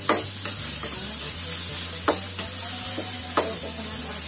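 Ground spice paste with chillies and bay leaves sizzling as it is stir-fried in a small metal wok, with a steady frying hiss. Three sharp knocks of the metal spatula against the pan: about a third of a second in, past two seconds, and at about three and a half seconds.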